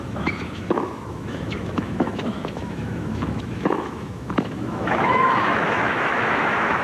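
Tennis racquets hitting the ball in a rally on a hard court: a handful of sharp pops a second or so apart, starting with the serve. About five seconds in, the point ends and a large stadium crowd breaks into applause, louder than the strokes.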